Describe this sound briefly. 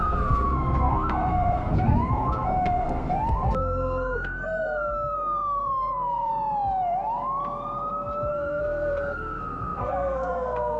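Emergency vehicle siren wailing, slowly rising and falling in pitch.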